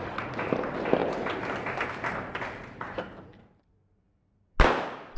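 Spectator noise with scattered clapping that fades out, then after a short silence two sharp .22 Short rapid-fire pistol shots about half a second apart: the opening shots of a five-shot rapid-fire series.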